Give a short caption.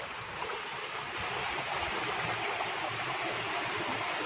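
Shallow stream of water flowing over rocks and small cascades.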